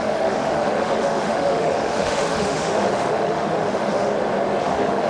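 Cabin noise inside a Scania L94UB single-deck bus on the move: the Scania DC9 diesel engine drones steadily under road and tyre rumble, at an even level. A brief hiss rises over it about two and a half seconds in.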